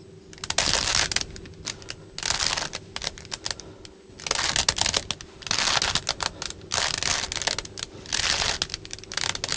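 A 3×3 Rubik's Cube being turned quickly by hand: rapid clattering plastic clicks of the layers, in about eight short bursts of turns, each under a second, with brief pauses between.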